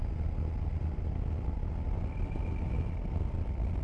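Yamaha Tracer 9 GT's three-cylinder engine running at steady road speed, heard on board under a heavy, even rumble of riding wind, with a thin steady whine over it.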